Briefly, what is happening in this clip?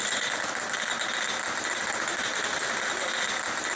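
A car pulling away slowly with a sign and decorations trailing from its rear bumper, scraping and rattling along the pavement: a steady run of small irregular clicks and scrapes, with little engine rumble.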